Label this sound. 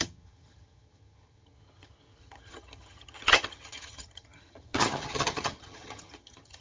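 card pack wrapper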